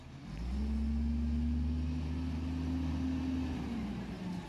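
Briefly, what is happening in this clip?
Diesel engine of a Peterbilt 320 garbage truck running at idle.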